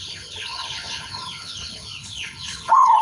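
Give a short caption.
Male zebra dove cooing.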